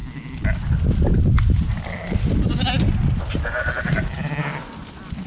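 Sheep bleating, several short calls from the flock, over a low rumbling noise that is loudest about a second in.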